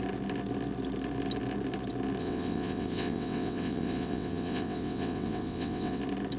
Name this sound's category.
Sound effects > Objects / House appliances